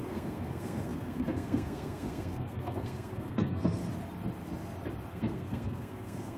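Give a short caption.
Running noise inside a Tobu 500 series Revaty electric train car: a steady low rumble of wheels on rail.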